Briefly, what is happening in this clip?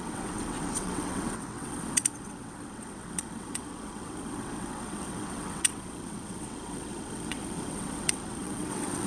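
Metal tweezers clicking and tapping against small ceramic dishes, with light scraping as a tiny pork cutlet is dredged in flour.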